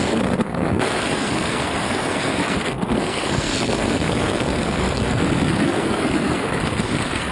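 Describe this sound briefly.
Loud, continuous rush of wind and road noise from a van travelling at highway speed, buffeting the camera's microphone.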